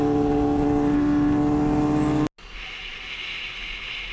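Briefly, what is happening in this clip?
Motorcycle engine held at high revs at speed, a loud steady drone with wind rush.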